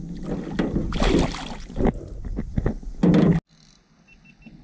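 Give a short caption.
Knocks and thumps on an aluminum jon boat and a splash of water while a catfish is handled and let go over the side.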